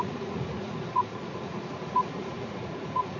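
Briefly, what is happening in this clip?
Countdown timer beeping.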